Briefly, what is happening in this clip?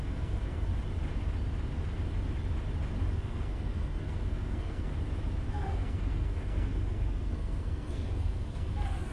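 Ikarus 435 articulated bus under way, heard from inside the cabin: a steady low rumble of the diesel engine and running gear.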